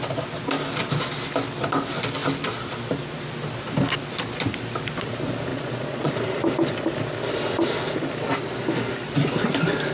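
Plastic drain nut being hand-tightened on a sink's pop-up drain body, pushing its rubber gasket up against the bottom of the sink: irregular light clicks of hands and threads on the plastic.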